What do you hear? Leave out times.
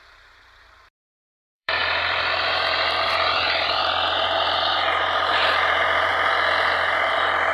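Tractor diesel engine running steadily under load as it pulls a tined cultivator through ploughed soil.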